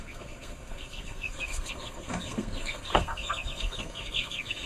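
Young chickens peeping steadily, many short high falling peeps a second. A single knock about three seconds in.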